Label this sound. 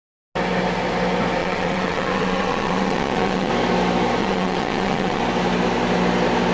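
machine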